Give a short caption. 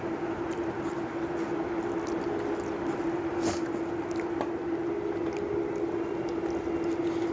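Close-up hand-eating sounds: fingers squishing and mixing rice with curry on a steel plate, and chewing, picked up by a lapel microphone.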